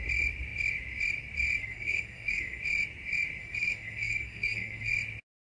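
Cricket chirping steadily, about two to three chirps a second, cutting off abruptly about five seconds in.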